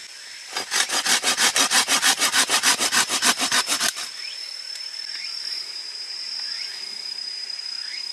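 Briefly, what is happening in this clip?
Hand saw cutting through dry branches for firewood, in three bursts of quick back-and-forth strokes with pauses between.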